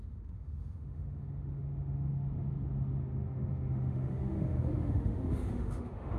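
A big truck's engine running and growing steadily louder as it draws near, with a steady engine hum through the middle and the loudest moment near the end.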